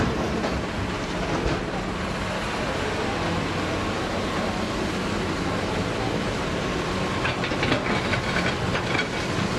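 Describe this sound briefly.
Hitachi crawler excavator's diesel engine running steadily under load as the machine digs.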